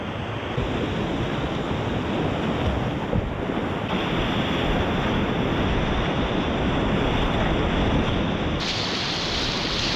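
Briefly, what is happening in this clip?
Loud, steady rush of whitewater in river rapids, heard close to the water.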